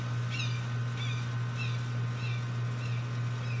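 A bird chirping repeatedly, short notes every half second to a second, over a steady low hum.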